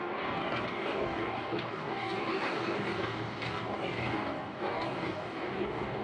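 Steady mechanical rumble with a low hum running through it.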